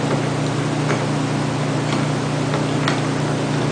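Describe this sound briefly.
Light, irregular metallic clicks of a lock pick working the pin stacks of a Corbin small-format interchangeable core held under tension, about a dozen over the stretch.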